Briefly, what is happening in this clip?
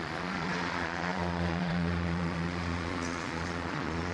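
Metal tubes clinking a few times as they are handled.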